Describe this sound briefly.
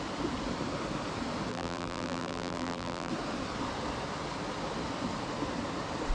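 Small mountain-stream waterfall pouring into a pool, a steady even rush of water.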